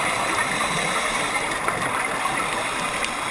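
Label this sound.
water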